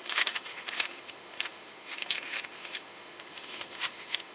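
Duct tape crinkling and rustling as it is wrapped and pressed around an electrical cable connector, in irregular crackles and small ticks.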